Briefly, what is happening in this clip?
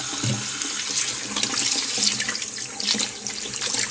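Tap water running into a stainless steel bowl of kailan leaves, with irregular splashing as the leaves are rinsed.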